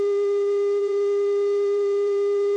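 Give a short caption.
Steady 420 Hz television test tone with faint overtones, the audio of a TV station's bars-and-tone signal after sign-off.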